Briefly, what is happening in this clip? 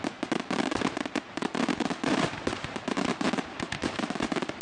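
Aerial fireworks display: a rapid barrage of shell bursts and bangs.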